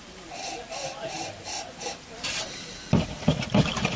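A quiet sip of cider from a glass, air drawn softly through the mouth while tasting. About three seconds in come two sharp clicks.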